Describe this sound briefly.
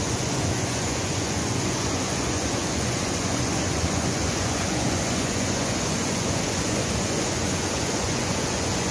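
Whitewater of a mountain river cascading over rock boulders in a series of small falls.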